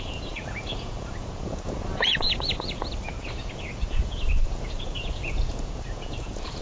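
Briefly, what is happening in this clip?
Ospreys calling.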